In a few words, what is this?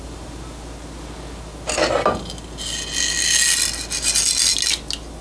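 peppercorns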